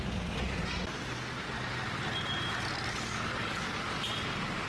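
Busy city road traffic: engines of cars, vans and buses running close by. A low engine hum changes about a second in, and a few brief high-pitched tones sound over the traffic.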